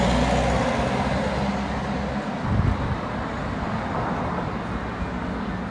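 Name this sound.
vehicle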